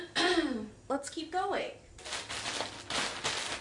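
A woman's wordless voice: a few short vocal sounds that slide in pitch over the first two seconds, then a breathy hiss lasting about a second and a half.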